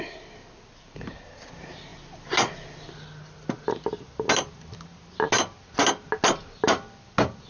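Sharp knocks of a bolt being driven through a motorcycle frame's engine mount and crash-bar bracket with a wooden drift, about a dozen blows at an uneven pace, mostly in the second half.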